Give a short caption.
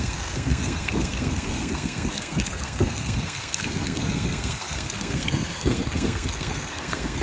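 Stone tiered garden fountain, water trickling from its upper bowl into the basin below in a steady splashing stream. Irregular low rumbling gusts run underneath.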